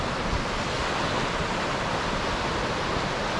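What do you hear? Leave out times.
Steady hiss of surf as small waves break and wash up a sandy beach, with wind buffeting the microphone in the low end.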